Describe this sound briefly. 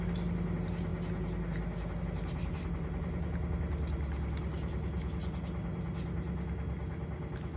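A steady low machine hum, like a motor running, easing slightly over the span, with a few faint scattered clicks.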